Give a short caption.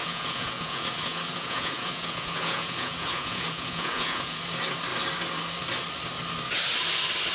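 Belt grinder running with a steel canister-Damascus blade blank pressed against its abrasive belt, giving a steady grinding hiss as the blade is shaped by stock removal. The level jumps up and down abruptly several times.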